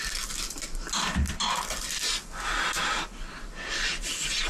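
Light clicking and scraping of metal tongs working sausages over an open stove fire, with a soft thump about one and a half seconds in.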